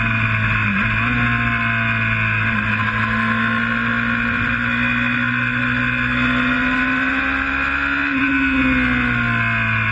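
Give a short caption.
Sports motorcycle engine running hard on track, with steady wind rush. The revs hold fairly even, dip a few times.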